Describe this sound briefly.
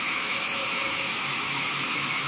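Large vertical band saw running continuously as wooden planks are fed through its blade and ripped into pallet-size pieces. It makes a steady, even, hissing noise that holds at one level throughout.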